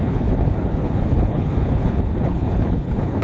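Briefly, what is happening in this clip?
Loud wind rushing over the microphone of a camera mounted outside on the hood of a moving car, a rumbling hiss.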